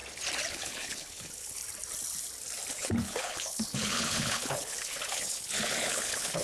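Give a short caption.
Water pouring and splashing as buckets are filled and used for watering, with scattered knocks of the buckets being handled and a few dull thumps.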